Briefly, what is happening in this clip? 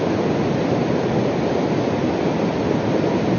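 Shallow mountain river rushing steadily over rocks and boulders.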